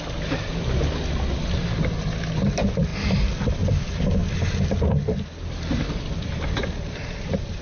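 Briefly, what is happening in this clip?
Four-wheel drive's engine running and working as it crawls through a muddy bog hole, with wind buffeting the microphone and scattered knocks.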